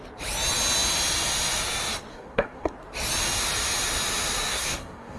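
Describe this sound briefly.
Festool cordless drill-driver spinning out the screws that hold a routing template to a timber beam.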